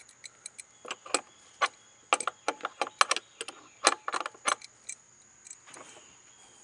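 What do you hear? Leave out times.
Adjustable wrench clinking on nuts and washers as bolts are snugged up hand tight: quick runs of sharp metal-on-metal clicks with short pauses between turns.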